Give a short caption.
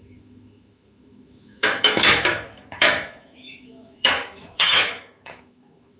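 Metal spoon scraping and clinking against a powder bag and a small plastic cup as chromium oxide powder is scooped and tapped in, in scattered short clicks with quiet gaps.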